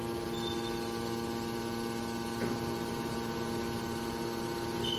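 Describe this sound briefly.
Hydraulic power unit of a scrap metal baler, its electric motor and pump running with a steady hum and whine while the cylinders fold the press lid. A few short high blips come early on.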